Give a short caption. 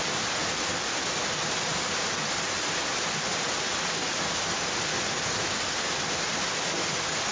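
Hossawa Falls, a tall, narrow waterfall, pouring down a rock face into its pool: a steady, unbroken rush of falling water.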